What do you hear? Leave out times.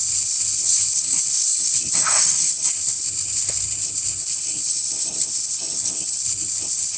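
Milk sample stirrer running with a steady high-pitched whine and hiss, mixing a milk sample before it is tested.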